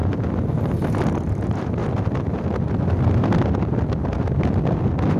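Loud, steady wind buffeting the microphone of a moving motorcycle, with the bike's running noise mixed into it.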